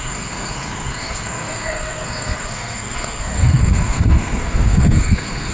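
Steady high-pitched insect buzz with a scatter of short high chirps. From about three and a half seconds in, irregular low rumbling noise on the microphone becomes the loudest sound.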